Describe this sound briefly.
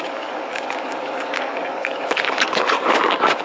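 Gray squirrel feeding on bird seed at a feeder.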